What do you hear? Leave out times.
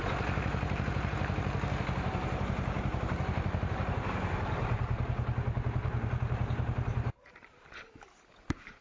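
Ursus C330 tractor's two-cylinder diesel engine running as the tractor drives, a loud, even, fast exhaust chug heard close to the exhaust stack.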